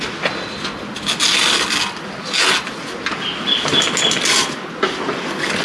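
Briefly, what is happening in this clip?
Rustling and scraping as the cantilever umbrella's fabric canopy and metal frame are handled, in several separate bursts.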